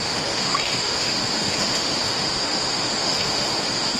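Steady rush of a mountain stream, with a continuous high-pitched insect drone over it.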